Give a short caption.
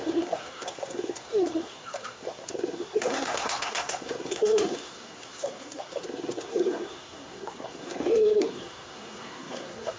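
Male domestic pigeon courtship-cooing at a hen.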